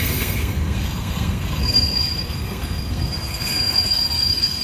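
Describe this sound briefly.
Freight train of covered wagons rolling past at close range: a steady low rumble of wheels on rail.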